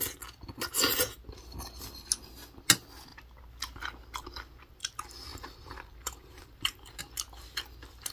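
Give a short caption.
A person chewing a mouthful of mixed rice, with a metal spoon clicking and scraping against a metal bowl as he scoops. Faint overall.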